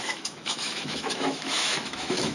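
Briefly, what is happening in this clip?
Plastic packaging and cardboard of a monitor box being handled: irregular rustling and crinkling.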